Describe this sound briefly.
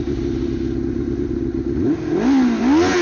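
Kawasaki GPZ 550's inline-four engine idling steadily.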